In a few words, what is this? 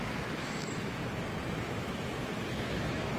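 floodwater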